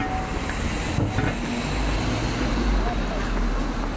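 Street ambience: steady traffic noise with a low rumble, and snatches of people talking.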